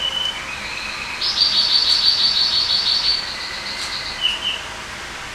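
A bird singing: high whistled notes, then a fast trill lasting about three seconds, then a short double chirp.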